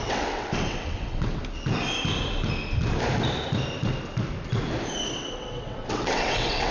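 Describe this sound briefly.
Squash rally.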